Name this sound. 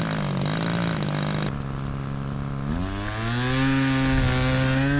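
model plane engine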